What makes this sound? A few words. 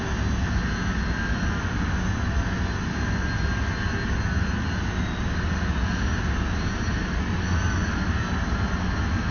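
RC airplane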